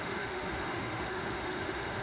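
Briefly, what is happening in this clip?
Steady hiss of background room noise.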